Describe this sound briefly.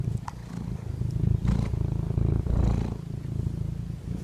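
A domestic cat purring steadily and softly.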